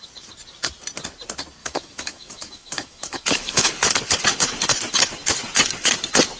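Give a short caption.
Hoe blades chopping into hard, dry soil: a few scattered strikes.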